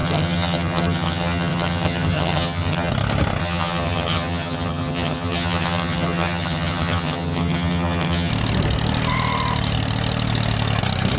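Tractor-type engine running steadily at idle with a continuous low rumble, accompanying a miniature model tractor pushing gravel with its bulldozer blade.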